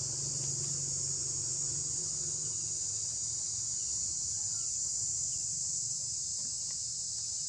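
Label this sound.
insects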